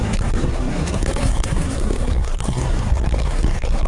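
Fire engine driving, heard inside the cab: a loud, steady low rumble of engine and road noise, with a few light rattles.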